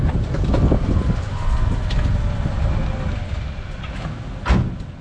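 Low rumble of wind buffeting the microphone, with scattered knocks and one sharp thump near the end.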